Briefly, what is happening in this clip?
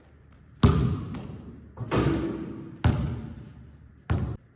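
A basketball bouncing hard on a gym floor and hitting the rim and backboard during dunk attempts, with landing thuds. There are about eight loud irregular impacts, each echoing in a large hall.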